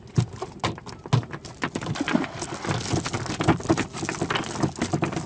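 Freshly caught fish flapping inside a cast net on a bamboo-slatted boat deck: rapid, irregular slapping and tapping. It starts about half a second in and stops just before the end.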